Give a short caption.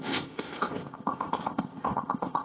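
A man swallowing a handful of pills.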